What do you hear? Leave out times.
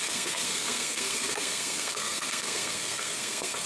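Steady background hiss with a handful of faint, sharp clicks scattered through it.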